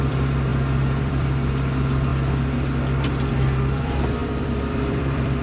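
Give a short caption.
Kubota Grand L4760 tractor's diesel engine running steadily under load, driving its PTO-powered front snowblower as it throws snow, heard from inside the enclosed cab: a constant drone with a strong low hum.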